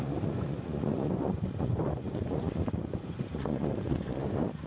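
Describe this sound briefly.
Wind buffeting a phone microphone: a loud, gusty, low rumble that rises and falls unevenly.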